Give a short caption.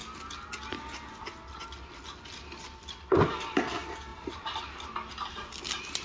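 Kitchen knife scraping and trimming young radish (yeolmu) stems.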